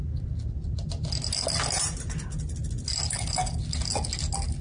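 Aluminum pellets poured from a weighboat clink as they drop down a glass graduated cylinder into the water, in quick runs of small clinks. The busiest and loudest run comes about two seconds in, and a second run follows from about three to four and a half seconds.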